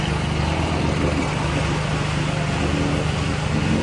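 Off-road vehicle's engine idling steadily.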